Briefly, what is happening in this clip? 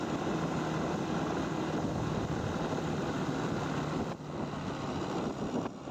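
Motorcycle engine running steadily under wind rush on the microphone while riding along a road.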